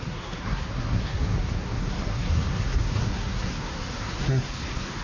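Heavy rain pouring down steadily on a garden, with a deep rumble underneath.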